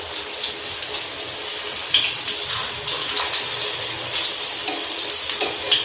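Potato-and-chicken patties shallow-frying in hot ghee in a pan: a steady sizzle with small crackles and pops.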